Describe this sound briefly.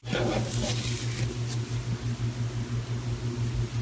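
Slime being kneaded and stretched by hand, making soft scattered pops and clicks.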